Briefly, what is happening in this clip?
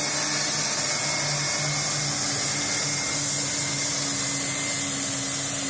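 New Holland FR9060 self-propelled forage harvester at work.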